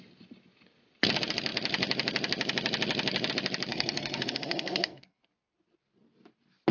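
A 3/4-inch impact wrench with a 41 mm six-point socket hammers rapidly for about four seconds, loosening a right-hand-thread nut on a transmission shaft, then stops. A few short metal clicks follow near the end as the socket and nut are handled.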